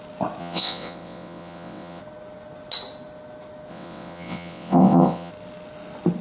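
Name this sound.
spoon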